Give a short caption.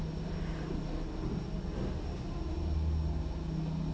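Kone EcoDisc goods lift travelling down, heard from inside the car as a steady low rumble with a constant hum.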